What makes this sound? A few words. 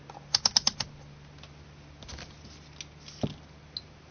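multimeter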